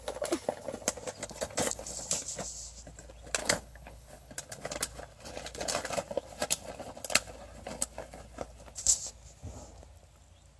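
Puppy rummaging in a gift bag and pulling at toy packaging: rustling and crinkling with many sharp crackles, heavier in bursts.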